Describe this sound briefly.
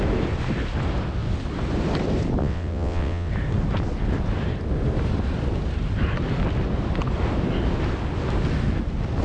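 Rushing wind on the microphone and skis hissing through deep powder snow during a fast downhill run. It is steady and loud for most of the run.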